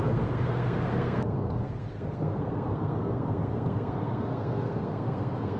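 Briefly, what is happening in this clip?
Steady road and tyre noise from inside a moving car's cabin.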